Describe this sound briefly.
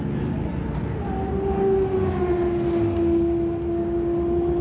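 Single-cylinder four-stroke Suzuki 450 race bike engine running and being revved in the paddock, heard in several short joined clips.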